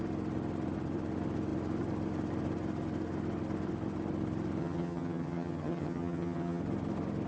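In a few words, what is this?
helicopter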